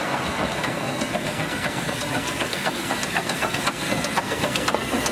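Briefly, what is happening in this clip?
Narrow-gauge steam train passing close by.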